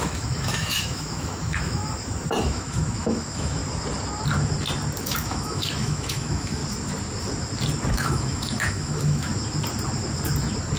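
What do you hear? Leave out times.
Crickets chirping in a steady chorus, with frequent light clinks and knocks of dishes and utensils, a few of them sharper and louder.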